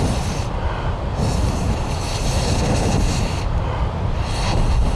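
Long breaths blown through an extendable pocket bellows tube into the base of a small kindling fire: a rushing hiss lasting a couple of seconds per blow, with short breaks to draw breath about a second in and about four seconds in. Each blow feeds the fire extra oxygen and makes the flames flare.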